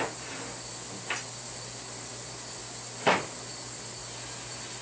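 Three short knocks of cleaning gear and rifle parts being handled on a table, the last, about three seconds in, the loudest.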